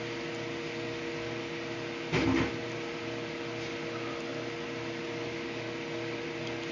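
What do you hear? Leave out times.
Steady machine hum with a faint pulsing low note.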